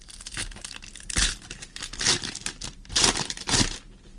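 Foil wrapper of a trading-card pack being torn open and crinkled by hand, in about four loud crackling spurts with quieter crinkling between.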